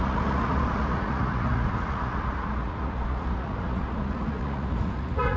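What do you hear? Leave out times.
Street traffic: a motor vehicle's engine rumbling close by and a car passing.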